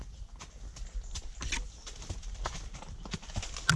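A pony's hoofbeats on a soft grass track: irregular thuds about four a second, over a low rumble.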